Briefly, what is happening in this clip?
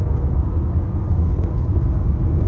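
Car driving at highway speed, heard from inside the cabin: a steady low rumble of tyre and road noise.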